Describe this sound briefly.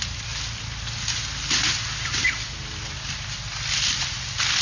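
Sugarcane being cut by hand: irregular chops and swishes of cane knives through stalks, with dry cane leaves rustling.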